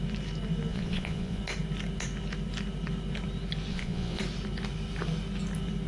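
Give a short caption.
A cat crunching dry kibble, with a few sharp crunches.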